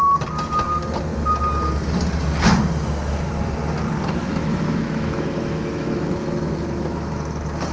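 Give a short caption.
CAT mini excavator's diesel engine running steadily under load, with a few sharp knocks as the bucket strikes dirt and stone.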